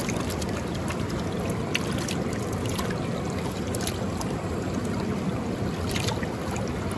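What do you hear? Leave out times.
Creek water rushing steadily, a full, low-heavy wash of noise, with a few faint clicks scattered through it.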